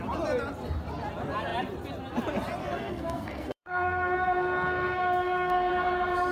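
People talking, then, after a sudden cut, a loud steady pitched tone held for about three seconds before it fades.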